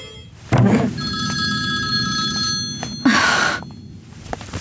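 A phone ringing: a ring of about two seconds, then a pause, then the ring starting again at the end. A sudden loud thump comes just before the first ring, and a short noisy burst comes in the pause.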